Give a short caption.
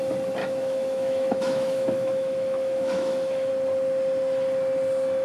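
Air compressor on Ivatt Class 2MT steam tank locomotive 41298 working as it stands.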